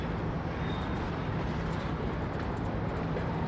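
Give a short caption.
Freight train cars rolling past: a steady rumble of steel wheels on the rails, with a low hum and a few faint squeaks.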